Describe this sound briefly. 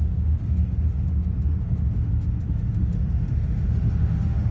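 Union Pacific GE diesel locomotives running past with a steady, heavy engine rumble.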